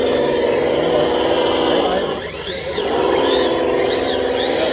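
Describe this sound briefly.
RC rock crawler's electric motor and gearbox whining under throttle, the pitch dipping and rising again a few times as the throttle changes.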